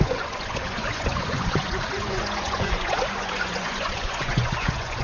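Steady rush of flowing river water, with a faint low hum through the middle and a few faint clicks.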